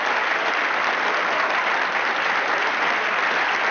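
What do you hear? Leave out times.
Steady applause noise, dense and even throughout, cutting in abruptly just before and covering the sound of a man throwing up.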